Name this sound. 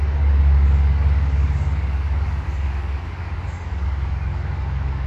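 rumble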